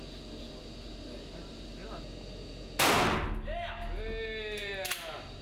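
A single pump-action shotgun shot about two and a half seconds in, sharp and loud with a short echo off the walls of an indoor range, followed by a man's drawn-out vocal cry.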